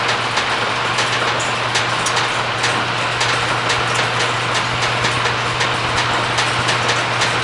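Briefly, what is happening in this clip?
Bi-fold hangar door being raised on its six new quarter-inch lift cables: a steady low motor hum with a constant rapid clicking and rattling from the door mechanism as the big steel panel swings up.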